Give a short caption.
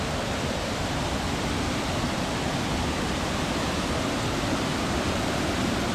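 Waterfall cascading over rocks: a steady, even rush of whitewater.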